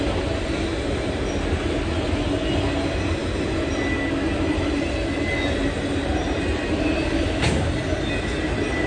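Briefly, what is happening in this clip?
Autorack freight cars of a CSX train rolling steadily past, their steel wheels rumbling on the rails, with faint high wheel squeals that come and go and an occasional single clank.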